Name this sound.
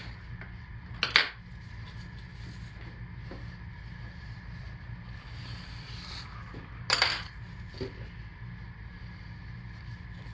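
handling noise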